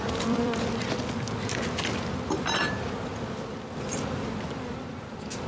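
Honeybees buzzing around open hives, with one flying close past about half a second in. A few clicks and knocks run through it, the loudest a sharp clack about four seconds in.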